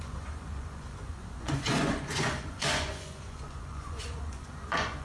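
Sheets of paper being handled and squared up on a desk: a few short rustles and a sharp knock about two and a half seconds in, over a low steady hum.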